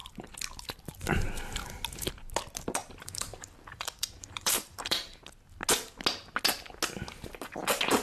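Close-miked wet mouth sounds of a lollipop being sucked and licked: irregular sharp lip smacks and tongue clicks, with a longer slurp about a second in.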